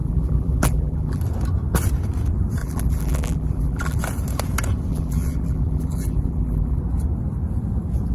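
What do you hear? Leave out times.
A steel spade cutting into lawn turf along a brick border: scattered sharp crunches and clicks, with some tearing and rustling, as the blade is pushed and stepped down through grass roots and soil. A steady low rumble lies underneath.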